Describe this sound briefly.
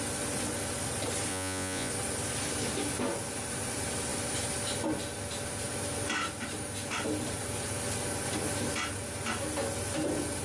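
Commercial kitchen background: a steady machinery hum with scattered sharp clinks and knocks of dishes and pots being handled.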